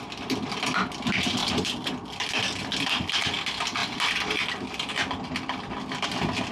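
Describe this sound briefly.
An MP3 player being crushed between vice jaws: its plastic casing and screen glass crack, snap and crunch in an irregular run of sharp clicks.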